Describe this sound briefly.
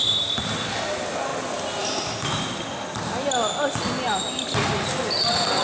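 Basketball bouncing on a gym floor as play restarts, among players' and spectators' voices echoing in a large hall.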